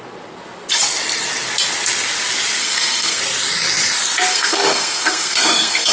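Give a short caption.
Raw potato slices deep-frying in hot oil in a steel pot.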